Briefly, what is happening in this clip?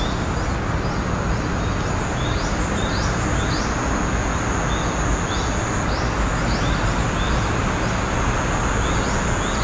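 Outdoor ambience of small birds giving short, repeated high chirps over a steady high insect drone.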